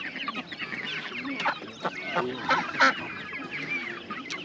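A group of chickens clucking and calling together, many short overlapping calls, with one sharper, louder call about three seconds in.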